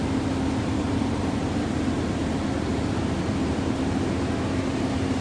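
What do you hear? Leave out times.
Mobile flash butt rail welding machine running: a loud, steady mechanical noise with a constant low hum.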